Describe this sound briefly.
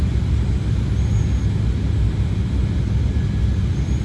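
Steady low rumble of jet airliner cabin noise in cruise flight, heard from inside the passenger cabin.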